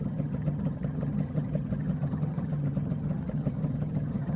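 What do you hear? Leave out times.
Motorcycle engine idling close by with a steady, rapid pulse.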